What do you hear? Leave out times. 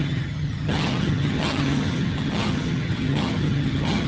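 A Triumph Thruxton 1200's parallel-twin engine revving up and down on a rolling-road dyno. It is heard first through the stock exhaust.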